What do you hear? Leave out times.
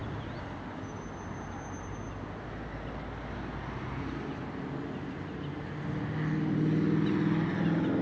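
Motor vehicle noise.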